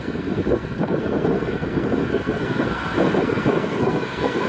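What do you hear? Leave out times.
Kubota M6040SU tractor's diesel engine running hard under load while the tractor is stuck in deep mud with a loaded trailer behind it. The engine sound is loud and rough.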